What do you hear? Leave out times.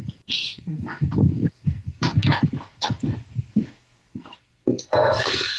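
A man in a coughing fit: a run of short coughs.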